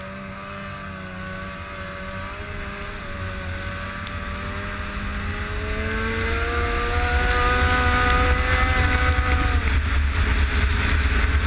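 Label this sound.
snowmobile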